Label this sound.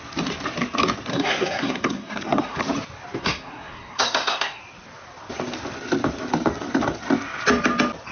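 cooking pot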